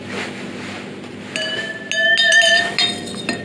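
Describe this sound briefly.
Small glass Erlenmeyer flask clinking against a glass beaker as it is lowered into the water.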